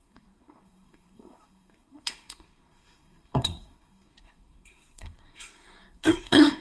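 Eating sounds: soft sipping and chewing over a faint steady hum, a sharp thump about three and a half seconds in, then a metal fork scraping and clinking on a ceramic plate near the end, the loudest sound.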